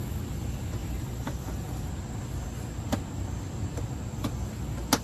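A few short, sharp plastic clicks, the loudest near the end, as a plastic retaining clip is handled and pushed into place on the edge of a car's wheel arch, over a steady low rumble.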